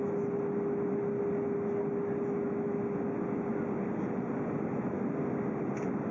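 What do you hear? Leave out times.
Airbus A320 cabin noise on approach: a steady rush of engine and airflow noise with a constant mid-pitched hum running through it.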